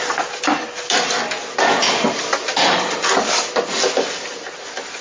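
Parts of a hamster cage clattering as a staircase is fitted inside it: a series of irregular knocks and rattles that die down toward the end.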